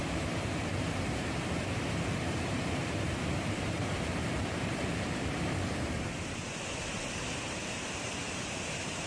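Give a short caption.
Steady rush of a mountain waterfall and stream.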